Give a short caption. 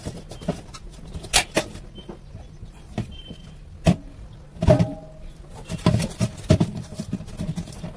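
Irregular knocks, taps and clicks of hands handling watermelon in a stainless steel bowl, as the fruit is washed and its cut flesh is worked into chunks, with a few sharper knocks along the way. A faint steady low hum lies under it.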